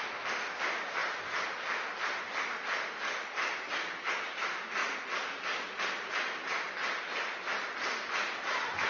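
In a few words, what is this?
audience applause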